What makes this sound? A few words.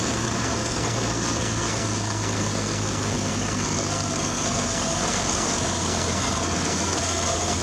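aircraft engine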